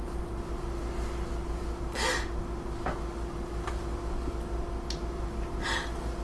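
Two short, sharp breaths or gasps from a person, about two and five and a half seconds in, with a few faint clicks, over a steady low hum.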